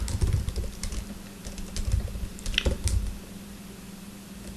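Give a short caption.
Typing on a computer keyboard: quick keystroke clicks with dull thuds, in three short bursts.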